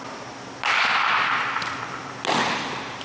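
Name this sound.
baseball glove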